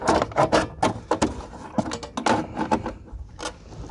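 Irregular clicks, taps and rattles as a steel throttle cable is fed up through a garden tractor's plastic dash console and handled into place.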